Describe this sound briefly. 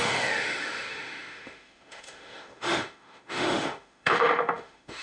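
Random orbital sander running.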